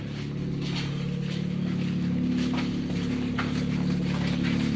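A steady mechanical hum with several fixed tones, slowly growing a little louder, with a few faint clicks.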